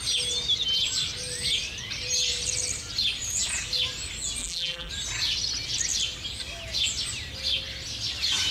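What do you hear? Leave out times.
Spring dawn chorus: many songbirds chirping, trilling and singing over one another.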